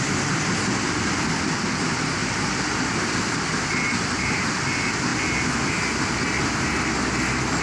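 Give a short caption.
Steady, loud machinery noise of a stone crusher plant at work, with the diesel engine of a JCB 530-70 telehandler working as it scoops crushed stone and tips it into a dump truck.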